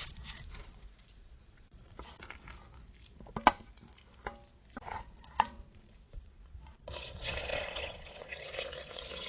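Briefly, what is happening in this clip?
Handling sounds of ingredients being combined in a plastic tub, with scattered clicks and taps of containers and utensils.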